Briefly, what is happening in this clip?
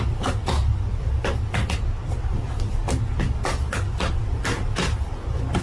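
A cat swatting again and again at a person's hands and face.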